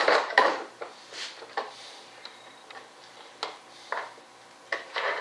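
Small metal landing-gear parts clinking and rattling as they are handled and fitted by hand. There is a flurry of clatter at the start and again near the end, with a few single clicks between.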